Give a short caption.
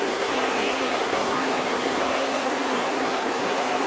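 Steam injection on a Mondial Forni deck oven.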